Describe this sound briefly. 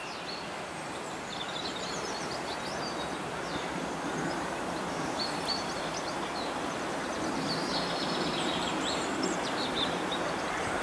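Riverbank ambience: birds calling with scattered short chirps over a steady background hiss.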